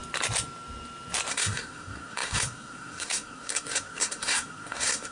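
Hand-operated plywood iris being turned open and closed: sharp wooden clicks and knocks, irregular, about one or two a second, as the blades and their screw pins catch and slide in their tracks.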